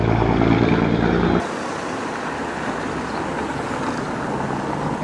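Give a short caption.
Street traffic: car and bus engines running and passing close by.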